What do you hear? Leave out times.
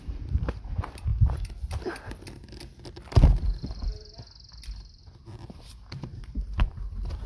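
Mountain bike rolling down a rough rocky dirt trail: frame and handlebars rattling and knocking over rocks and roots, with wind rumbling on the microphone.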